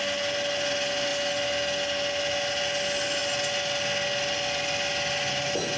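Electric automatic pipe threading machine running steadily, its motor and gears giving a constant whine while the die head cuts a thread on a pipe. A short scrape near the end.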